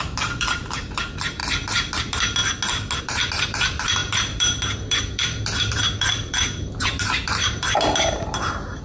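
A small spatula scraping and knocking against the inside of a ceramic bowl as melted butter is scraped out, a quick run of clicks about four or five a second with a light ring from the bowl.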